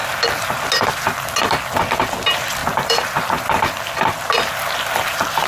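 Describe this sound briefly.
Two wooden spatulas stirring and tossing chicken drumettes through a thick, bubbling soy-chili glaze in a coated pot.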